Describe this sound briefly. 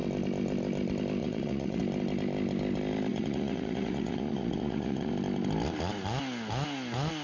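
Husqvarna 51 two-stroke chainsaw, built with an aftermarket ported cylinder and a custom muffler, idling steadily.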